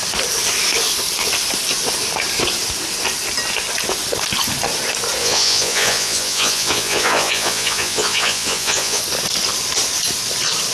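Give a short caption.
Beef, scallop adductor and mushroom pieces sizzling on a hot round grill pan, a steady hiss.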